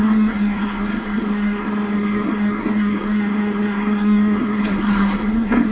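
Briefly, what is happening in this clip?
Heavy-duty wrecker's engine running at a steady pitch, a strong low hum.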